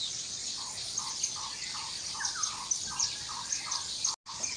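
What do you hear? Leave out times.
Short outdoor clips cut together. First a dense crackling hiss grows steadily louder.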